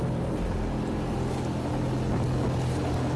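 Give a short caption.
Engine of a motorised outrigger boat (bangka) running steadily.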